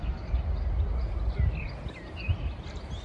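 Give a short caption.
Outdoor ambience.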